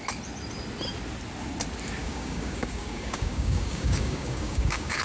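Scattered sharp clicks and knocks from walking over beach boulders with a handheld phone, with a quick cluster of them near the end and a low rumble about three and a half to four and a half seconds in.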